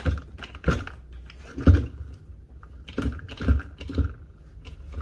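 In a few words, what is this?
hydraulic crimper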